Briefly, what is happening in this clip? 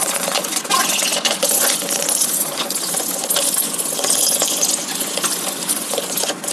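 Wet plastic laptop case being scrubbed with a toothbrush in a tub of water, with light splashes and clicks.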